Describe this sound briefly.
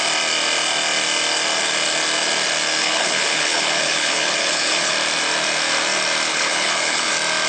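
Automatic CNC wood lathe running, its air-cooled spindle giving a steady whine over the continuous noise of the cutter shaping a turning wooden blank.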